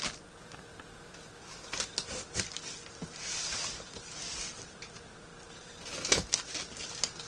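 Utility knife slitting the packing tape on a cardboard box: short scraping cuts mixed with taps and knocks as the box is handled, the loudest knock about two-thirds of the way in.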